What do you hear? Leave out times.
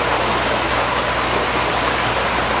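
Steady rush of running water, with a low steady hum underneath.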